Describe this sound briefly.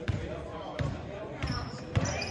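Basketball bouncing on a hardwood gym floor during play, with players' and spectators' voices echoing around the hall.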